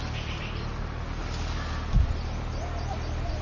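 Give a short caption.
Wind buffeting the microphone as a steady low rumble.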